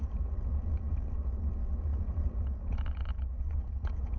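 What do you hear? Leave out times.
Mountain bike riding on a dirt and gravel track: a steady low wind rumble on the action camera's microphone.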